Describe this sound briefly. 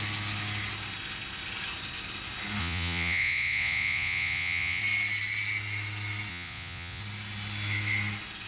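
WFL M60 CNC mill-turn machine cutting a steel crankshaft pin.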